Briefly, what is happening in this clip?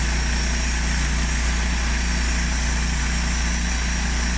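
Large band sawmill running steadily, its motor and band blade cutting through a spruce log in a loud, even drone.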